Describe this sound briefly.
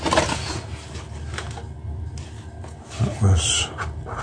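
A pen scratching on corrugated cardboard in short strokes as lines are drawn along a steel ruler.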